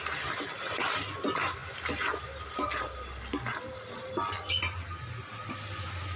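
A wooden spatula stirs pointed gourd pieces through a thick yogurt gravy in a metal kadai, giving irregular wet scrapes and light taps against the pan.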